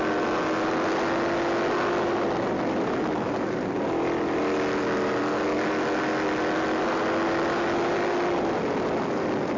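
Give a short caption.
Winged sprint car's engine at racing speed, heard close from on board, its pitch climbing along the straights and falling back through the turns several times.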